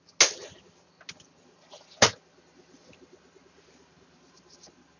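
Handling clatter as a plastic scoring board and cardstock are set out on a cutting mat: a knock with a short scrape about half a second in, a sharper knock about two seconds in, and light rustling of card between.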